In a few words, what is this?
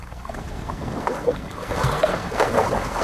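fish splashing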